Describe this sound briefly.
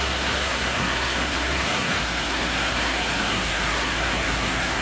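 Diesel engine of a Manitou telescopic handler running under load, its low hum stepping up and down a few times as it handles a log. Over it is a steady wide hiss of machinery noise.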